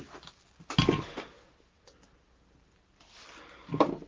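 A few faint, short handling clicks and rustles in the first second and a half, the largest just after one second, then near silence: room tone.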